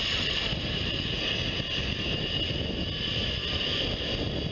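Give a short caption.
Loud, steady rush of wind on the rider's camera microphone during a high-speed zip line ride, with a faint steady whirr from the trolley's pulleys running along the steel cable.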